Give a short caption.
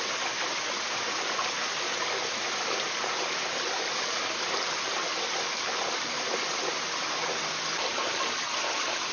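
Steady rushing of a stream spilling over rocks in a small waterfall.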